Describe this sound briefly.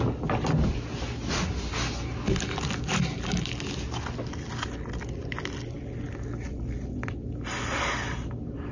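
Handling noises at a table: scattered knocks and thumps.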